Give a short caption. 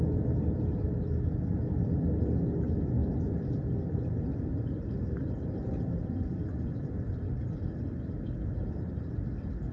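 Low jet rumble of an Airbus A380 flying past, slowly fading as it moves away.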